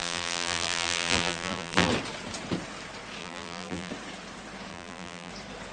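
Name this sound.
rain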